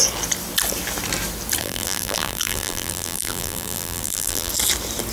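A woman biting into and chewing fresh strawberries, with sharp wet clicks of the mouth about once a second; the loudest comes about a second in.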